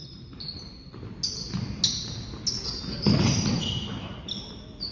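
Basketball game play on a hardwood gym floor: sneakers squeak in short high chirps many times and the ball bounces. A burst of voices comes about three seconds in, with the sound echoing around the gym.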